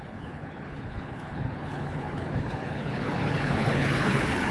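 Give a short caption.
Pickup truck driving past.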